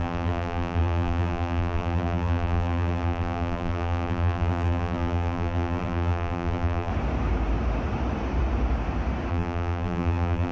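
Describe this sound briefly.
Airliner cabin noise in flight: a steady, even rush of engine and airflow noise with a heavy low rumble.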